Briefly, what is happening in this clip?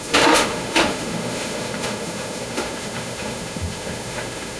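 Chicken party wings frying in oil in a skillet: faint crackling and sizzling patter.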